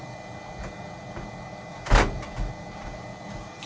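A brief knock about two seconds in, with a smaller one shortly after, over quiet room tone with a faint steady whine.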